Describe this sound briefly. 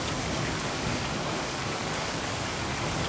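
Steady rain.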